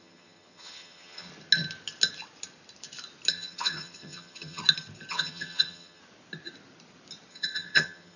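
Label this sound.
mug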